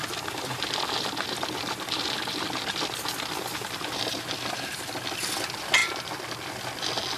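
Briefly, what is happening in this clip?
Hot coolant bubbling and crackling in an Audi A6 2.7T's coolant expansion tank, with a couple of sharper clicks: the coolant is boiling over after hard driving, a sign of the engine overheating.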